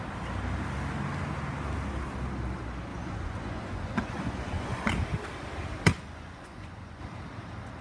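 Pro scooter wheels rolling over concrete as a steady low rumble that fades in the second half. A few sharp knocks, scooter or foot striking the concrete, come a little past halfway.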